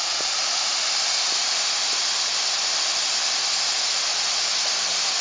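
Steady hiss of outdoor background ambience picked up by the microphone with no distinct event in it, growing a little louder over the first couple of seconds, with a few faint ticks near the start.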